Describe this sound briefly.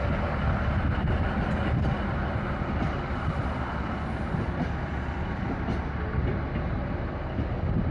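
ScotRail diesel multiple unit passing close by, a steady low rumble of its engine and wheels on the rails.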